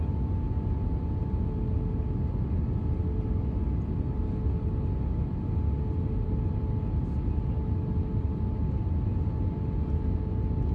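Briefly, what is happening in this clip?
Airliner cabin noise on the approach to landing: a steady, loud rumble of engines and airflow with a thin, constant engine whine.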